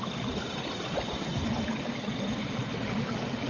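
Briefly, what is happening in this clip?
Shallow stream water running and trickling steadily, with light sloshing as hands and a landing net move through it.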